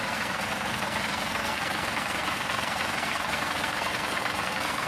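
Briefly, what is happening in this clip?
Scania 113M fire engine's 11-litre straight-six diesel idling steadily.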